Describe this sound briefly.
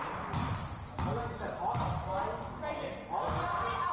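Volleyball being played in an echoing gymnasium: repeated short thuds of the ball being struck and hitting the wooden floor.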